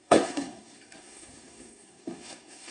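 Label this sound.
mixing bowl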